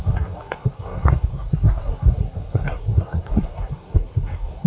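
Irregular low thumps, several a second, of a hand-held camera being carried at walking pace, with footsteps crunching now and then on a gravel path.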